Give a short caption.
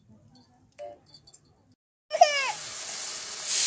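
After near silence, tomatoes sizzle in a hot wok.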